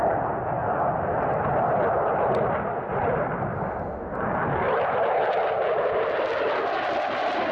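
Saab JAS 39 Gripen's single jet engine roaring as the fighter banks through a display pass. About halfway through, the sound suddenly turns brighter and more hissing, and it stays that way as the jet comes round.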